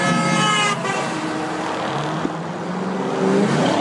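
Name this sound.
car horn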